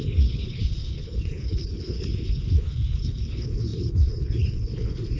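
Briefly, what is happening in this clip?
Insects chirping steadily in the vegetation.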